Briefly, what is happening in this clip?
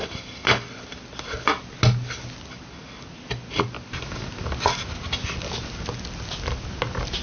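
Irregular clicks, taps and light scrapes of small metal parts being handled.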